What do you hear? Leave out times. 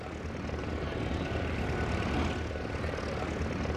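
Lockheed Neptune's Wright R-3350 radial engine being turned over on its starter, the propeller turning slowly just before the engine catches.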